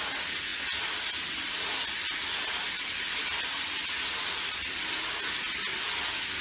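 Steady hiss of water spraying from a handheld shower head during a dog's bath.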